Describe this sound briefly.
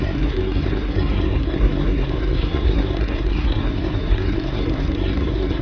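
A motor running steadily: a constant hum over a low rumble, with no change in pitch or level.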